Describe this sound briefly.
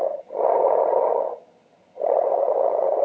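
Bronchial breath sounds heard over the chest with a stethoscope.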